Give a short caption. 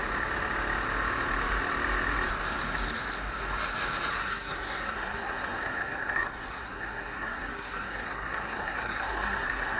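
Go-kart engine running hard from the driver's seat, its pitch and level rising and falling as the kart accelerates and eases off for the corners, with short dips in level several times.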